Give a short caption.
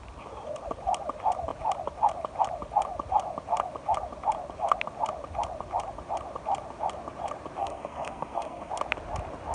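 Jump rope being skipped on pavement.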